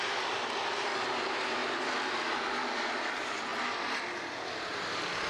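A pack of street stock dirt-track race cars running hard together on a green-flag restart: a loud, steady mass of engine noise.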